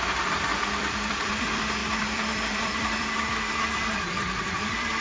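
Electric blender running steadily with an even motor hum, blending soaked bread, tomatoes and water into salmorejo.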